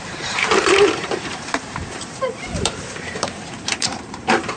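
A brief voice about a second in, then a handful of sharp, separate clicks and knocks at uneven gaps.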